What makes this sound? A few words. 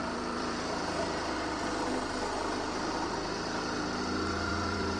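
scroll saw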